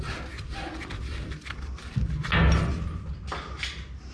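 Clicks and knocks from hands working a threaded black iron gas pipe and its fittings, with one heavier thump about two and a half seconds in.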